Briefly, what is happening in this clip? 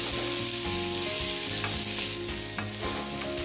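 Finely diced zucchini, carrot, leek and eggplant sizzling as they sauté in olive oil in a hot frying pan, stirred with a spoon that now and then taps and scrapes against the pan.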